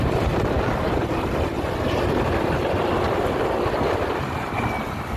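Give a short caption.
Motorcycle engine heard from the rider's seat, with wind and road noise.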